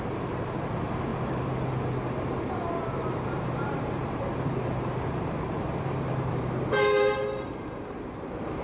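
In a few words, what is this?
vehicle horn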